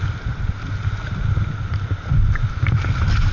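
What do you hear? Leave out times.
Whitewater rushing and splashing around a canoe running a rapid.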